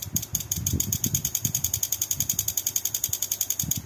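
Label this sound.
relay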